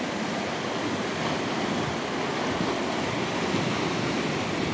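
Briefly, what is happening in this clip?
Steady rush of wind on the microphone mixed with choppy lake water washing around a small boat.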